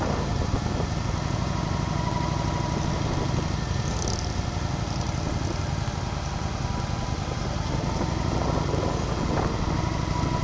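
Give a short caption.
Motor vehicle engine running at low speed, its pitch slowly rising and falling with the throttle over a steady low rumble.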